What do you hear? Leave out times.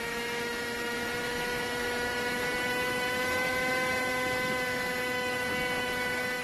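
Electric motor and propeller of an AXN radio-control plane heard from an onboard camera, running as a steady whine.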